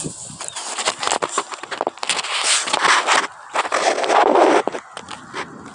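Irregular rustling and crackling from the phone being handled and set in place, with footsteps on dry grass; the loudest is a longer rustle about four seconds in.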